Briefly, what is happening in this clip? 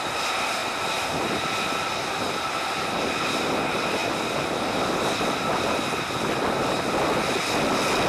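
F-35A Lightning II fighters running on the ground: a steady jet roar with a high whine held on several tones.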